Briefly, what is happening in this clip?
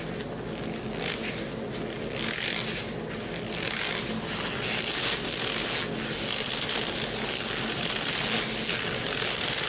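Thin unlined leather gloves rubbing against each other as gloved hands clasp, wring and flex: a continuous scratchy rubbing made of many short strokes.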